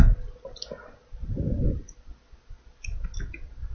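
A few quiet, scattered clicks at a computer, with a quick cluster of them about three seconds in, as the trading screen is switched to another stock's chart.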